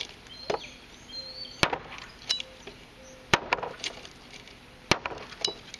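Brightleaf chopping knife chopping into a thin stick of dry hardwood against a wooden block: about five sharp chops at irregular intervals of one to two seconds, with lighter knocks between them.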